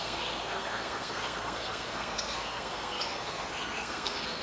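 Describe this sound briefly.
Outdoor ambience of steady background noise with small songbirds chirping on and off throughout.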